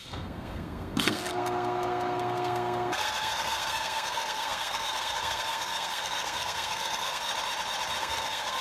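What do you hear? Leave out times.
Toro Wheel Horse 522xi's Kohler V-twin turning over on its electric starter in two long cranking attempts, without catching: the tractor won't start. Irregular knocks and handling noise come between and after the attempts.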